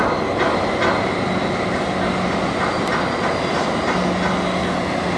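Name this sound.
machinery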